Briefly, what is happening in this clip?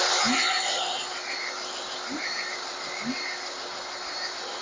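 Cordless drill on slow speed turning the oil pump of a Ford 200 cu in inline-six through the distributor hole, priming the oiling system.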